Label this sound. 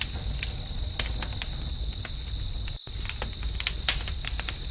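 cricket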